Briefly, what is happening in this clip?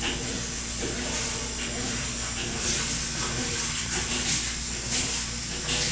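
A few light clicks and taps of a knife and fingers working floured dough on a countertop.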